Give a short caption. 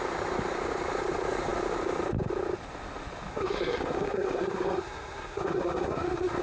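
Birds giving short, falling calls again and again over a steady low hum that cuts in and out several times.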